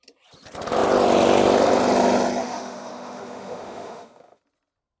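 Honda GCV160 mower engine pull-started, catching about a second in and running loud, then settling to a lower level before cutting off suddenly. The mower shakes itself hard as it runs, which the owner puts down to a blade problem.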